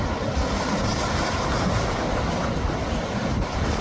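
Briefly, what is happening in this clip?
Seawater surging and swirling against a concrete tetrapod wave-breaker block. Strong wind buffets the microphone with a low rumble.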